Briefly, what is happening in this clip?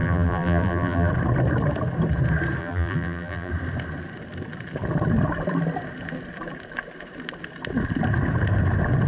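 Underwater sound of scuba diving.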